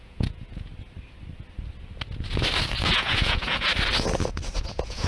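A single knock, then a stretch of rustling, scraping and crackling with many small clicks from about two and a half seconds in: equipment being handled and moved in a ceiling void.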